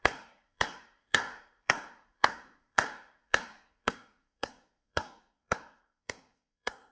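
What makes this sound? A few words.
knocking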